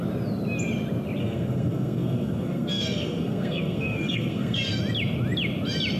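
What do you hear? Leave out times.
Wild songbirds singing.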